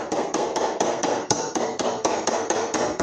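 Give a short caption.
Hammer driving cable staples over Romex into a wooden ceiling joist. First a few scattered knocks.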